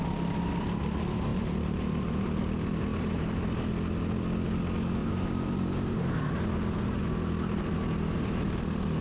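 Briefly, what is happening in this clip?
Go-kart engine running continuously at racing speed, its pitch rising and falling gently as the throttle changes through the lap.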